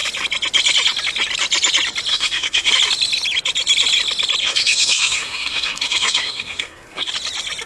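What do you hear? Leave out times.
Black stork chicks begging at the nest.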